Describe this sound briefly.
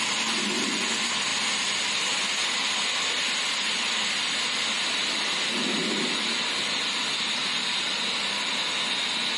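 Single-post car washing lift running, its drive giving a steady whirring hiss while the platform moves; the sound fades slowly.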